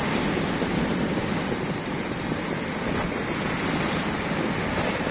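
Sea waves washing over a flat rock shelf, steady surf with a wave breaking against a rock slab right at the start. Wind buffets the microphone underneath.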